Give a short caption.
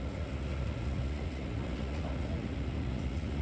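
Steady low rumble of a VLT light-rail train running along the track, heard from inside the passenger car.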